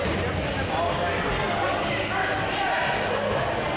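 Foam dodgeballs thudding on the gym floor and off players, a few sharp hits among the echoing voices of players in a large gym hall.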